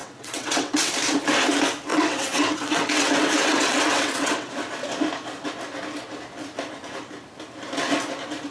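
Small hard plastic and metal objects clattering and rustling as they are handled on a workbench, busiest in the first half and then sparser, over a steady low hum.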